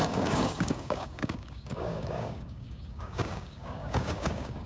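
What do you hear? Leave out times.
Chestnut Arabian stallion moving loose on sand: irregular hoofbeats and thuds as it trots and bucks.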